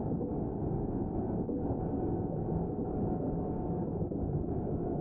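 JR 701 series electric train car, refurbished with a Mitsubishi IGBT inverter, running along the line: a steady, loud rumble of wheels on rail with a faint steady hum.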